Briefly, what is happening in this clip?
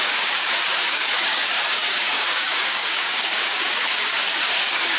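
Heavy rain falling steadily on forest foliage, an even hiss with no let-up.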